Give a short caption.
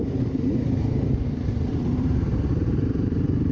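Yamaha dirt bike engine running at street speed, its revs rising and falling, with other quad and motorbike engines close by.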